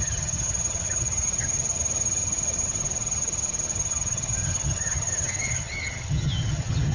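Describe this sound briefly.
Steady high-pitched drone of insects.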